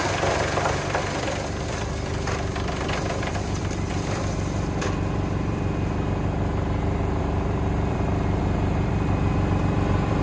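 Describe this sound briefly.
Valtra T190 tractor's six-cylinder diesel driving a Junkkari HJ500 PTO wood chipper.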